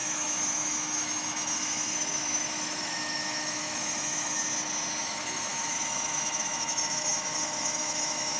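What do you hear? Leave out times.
CNC router spindle cutting a circle in clear acrylic sheet, with a vacuum dust extractor pulling the chips through the dust shoe: a steady high machine whine over cutting noise, unchanging throughout.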